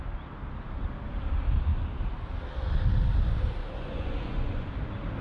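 Wind buffeting the microphone outdoors: a low rumble that swells and fades in gusts over a steady rushing noise.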